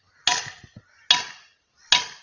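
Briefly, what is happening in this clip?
Hammer blows on steel parts of a diesel engine's flywheel assembly, each a sharp metallic clang with a short ring. A few scattered strikes come first.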